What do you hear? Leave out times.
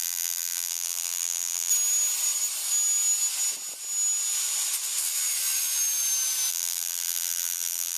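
Angle grinder with a cutoff wheel spinning up and cutting through the welds of a microwave oven transformer's steel frame.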